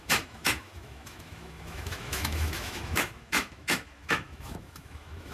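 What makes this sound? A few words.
hammer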